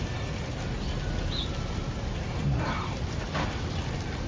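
Fish burgers and green asparagus sizzling steadily on the hot plate of a gas grill, with a few faint clicks.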